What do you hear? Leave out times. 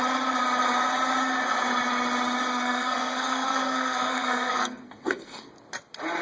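Electric motor of a battery-powered trailer dolly whining as it drives the hitched trailer.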